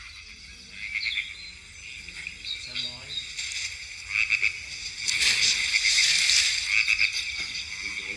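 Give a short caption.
A recording of a frog chorus croaking, played back over loudspeakers.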